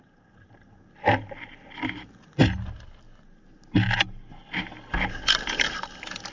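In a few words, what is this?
knocks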